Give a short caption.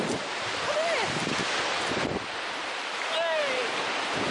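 Surf washing onto the beach with wind buffeting the microphone, a steady loud rush throughout.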